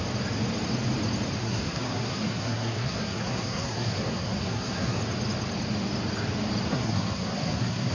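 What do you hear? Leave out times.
Insects, crickets among them, trilling in a steady chorus: a constant high trill with a faster even pulsing above it. A low steady rumble lies underneath.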